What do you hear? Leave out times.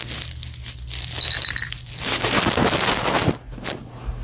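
Rustling, rubbing and light knocking of plastic dolls and toy furniture handled close to the microphone, in several short bursts.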